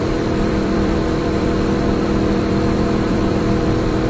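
Steady electrical hum, several even tones holding unchanged, with a faint hiss behind it.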